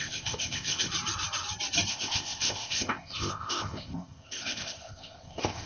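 A brush wet with thinner scrubbing the solder side of a CRT television's circuit board in rapid back-and-forth strokes, cleaning off solder residue. It scrubs for about three and a half seconds, stops briefly, then scrubs again for about a second.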